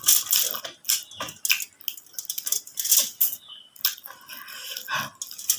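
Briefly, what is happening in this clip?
Close-miked eating by hand: wet chewing and crunching of egg curry with rice, with fingers mixing food on a steel plate. Irregular sharp clicks and smacks.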